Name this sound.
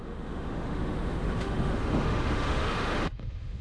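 beer can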